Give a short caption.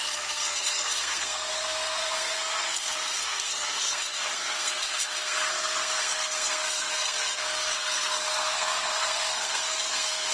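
Angle grinder cutting a groove along a row of red clay bricks: a steady motor whine under the harsh hiss of the disc grinding through the brick.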